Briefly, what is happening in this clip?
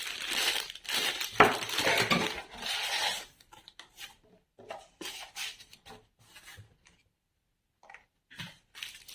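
Plastic packaging bags crinkling and a cardboard box rustling as they are handled, in several bursts with quiet gaps between.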